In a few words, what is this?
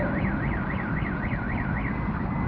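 car alarm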